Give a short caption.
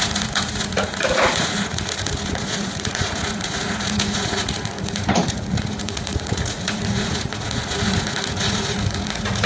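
MIG welding arc on a mechanical step-adjust (tap-switch) MIG welder, crackling and sizzling steadily as a bead is laid, with a few sharper pops. A steady low hum runs under it.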